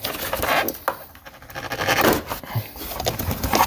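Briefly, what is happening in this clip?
Lower half of a car's plastic air filter housing being worked loose and pulled up out of the engine bay: irregular plastic knocks, clicks and scraping.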